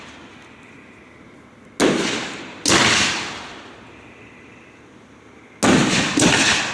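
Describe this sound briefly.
Aerial fireworks shells bursting one after another.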